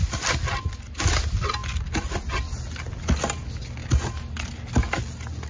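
Dry grass and weeds rustling and tearing as a hand tool scrapes and rakes through them on the soil, with a series of sharp scrapes about once a second.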